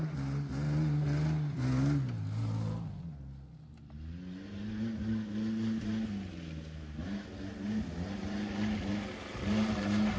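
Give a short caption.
Off-road 4x4 engines working through deep mud, the revs repeatedly rising and falling as the drivers feed throttle.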